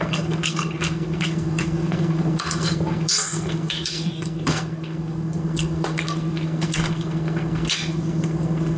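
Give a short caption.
Close-miked chewing and wet mouth smacking while eating chicken off the bone, over a steady low hum.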